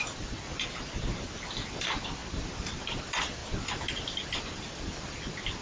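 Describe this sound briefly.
Typing on a computer keyboard: irregular, quick keystroke clicks, a few of them much louder than the rest.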